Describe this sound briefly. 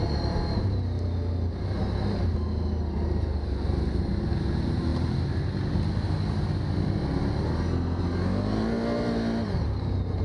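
Can-Am Outlander MAX 1000 ATV's V-twin engine running while riding a rough sandy trail, its pitch rising and falling with the throttle.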